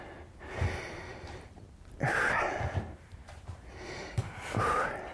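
A person breathing hard from exertion: three heavy, noisy breaths, the loudest about two seconds in.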